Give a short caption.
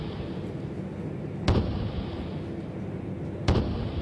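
JNR-built diesel railcar running slowly, heard from inside: a steady engine drone with a few held tones.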